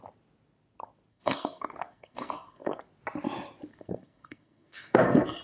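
Close-miked gulping and swallowing of water, with quick breaths between, then a loud breathy exhale near the end.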